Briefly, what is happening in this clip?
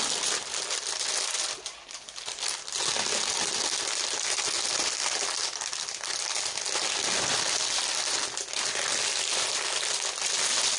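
Plastic packaging of a craft kit crinkling and rustling as it is handled, a dense crackle of many small clicks.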